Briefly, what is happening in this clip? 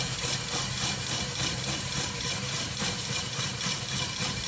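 Steam engine of a home-built live-steam Hornsby chain crawler model running, with a steady rhythmic beat over a hiss of steam.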